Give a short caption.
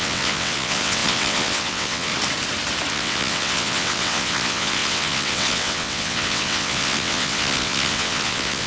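Light rain falling steadily, an even hiss with scattered faint drop ticks.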